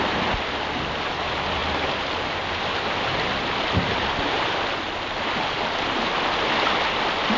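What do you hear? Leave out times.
Fast river water rushing steadily over rocks.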